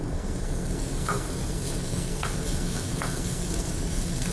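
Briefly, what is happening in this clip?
Par-cooked risotto rice and diced butternut squash sizzling in butter in a hot pan as they are broken up and stirred, with a few sharp knocks of the stirring utensil against the pan.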